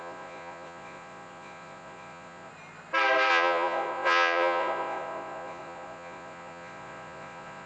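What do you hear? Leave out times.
BNSF diesel locomotives running as the train pulls out.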